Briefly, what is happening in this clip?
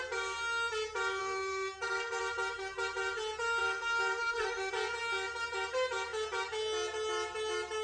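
Basuri telolet multi-tone bus horn played like a keyboard: a continuous tune of held and changing horn notes.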